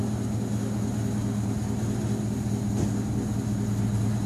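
A steady low mechanical hum with an unchanging pitch.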